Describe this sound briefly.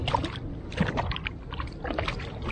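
Small waves lapping and slapping against a plastic kayak hull in irregular small splashes, over a low rumble of wind on the microphone.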